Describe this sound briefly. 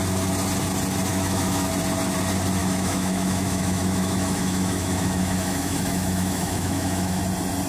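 Kubota DC-70 Plus rice combine harvester running steadily as it harvests, a loud, continuous engine and machinery drone with a low hum that pulses slightly.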